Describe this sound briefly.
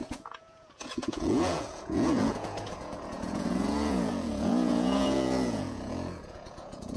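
Dirt bike engine under the rider, revved up and down on the throttle while picking along a rough trail: several sharp rises in revs.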